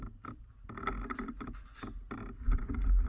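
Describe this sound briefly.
Mountain bike riding noise picked up by an action camera: knobbly tyres rolling on a rough lane and wind buffeting the microphone.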